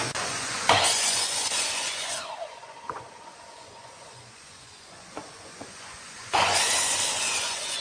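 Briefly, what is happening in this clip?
Electric sliding miter saw running and cutting through a wooden board.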